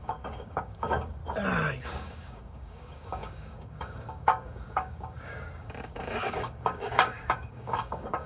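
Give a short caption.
Irregular metal clicks, knocks and scrapes as a lift-kit torsion key is worked by hand into the torsion bar socket on the truck's frame crossmember, over a steady low hum.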